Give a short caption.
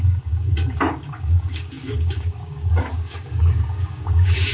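Thekua (wheat-flour and jaggery cakes) deep-frying in hot refined oil in a steel kadhai, the oil bubbling and sizzling steadily.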